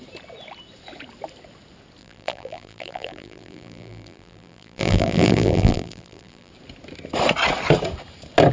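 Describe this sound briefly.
Skin-on-frame canoe coming in to shore: light paddle splashes and drips.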